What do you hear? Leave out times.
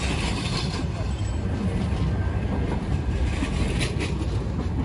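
Tram passing on street rails.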